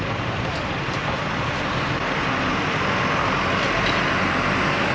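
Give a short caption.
Motorbike engine running at low speed, with street traffic noise around it; a steady low hum throughout.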